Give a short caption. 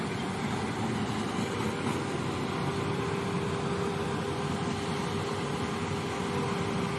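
Fiat Agri combine harvester running, its engine and machinery making a dense steady noise with a whine held through it, growing gradually louder.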